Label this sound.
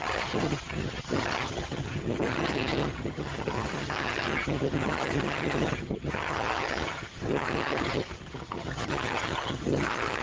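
skis on snow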